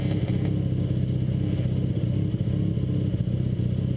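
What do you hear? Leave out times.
Car engine running at a steady low rumble close to the microphone as the car rolls at low speed.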